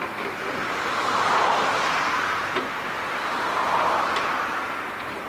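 Boeing 747-8's four GEnx turbofan engines running as the airliner rolls past on the ground. The noise swells twice, about one and a half and three and a half seconds in, then eases off.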